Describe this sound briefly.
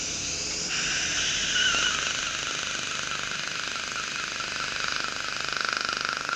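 Er:YAG dental laser with a sapphire tip working on a tooth with its water spray.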